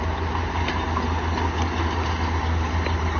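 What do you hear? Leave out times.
Bulldozer's diesel engine running steadily with a rapid low throb, over a continuous wash of mechanical clatter.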